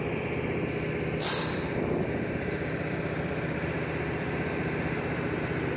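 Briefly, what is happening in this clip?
Engine of a 1987 30-ton crane running steadily.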